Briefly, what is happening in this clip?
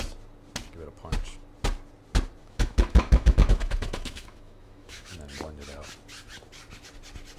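Paintbrush striking and scrubbing oil paint on a stretched canvas, with the canvas giving hollow thuds.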